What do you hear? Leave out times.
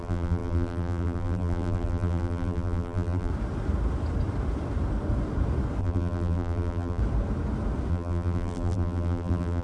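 Steady road rumble of a car driving at speed.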